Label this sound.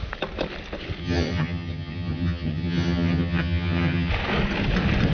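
wind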